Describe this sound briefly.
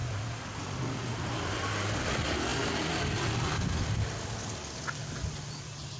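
A motor vehicle passing by.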